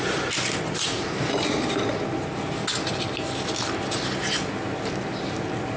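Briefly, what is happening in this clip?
Paper muffin cases crinkling and small clicks as rhubarb pieces are pressed onto the batter by hand, in a few short clusters, over a faint steady hum.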